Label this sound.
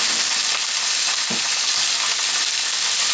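frying meat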